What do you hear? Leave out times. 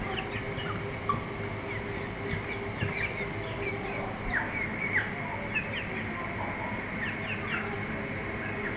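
Aseel hens and chicks feeding, with frequent short chirps and clucks throughout and a few sharp clicks.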